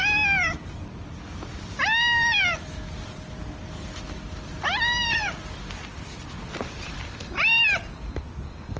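Domestic cat meowing four times: short calls that rise and then fall in pitch, about two to three seconds apart.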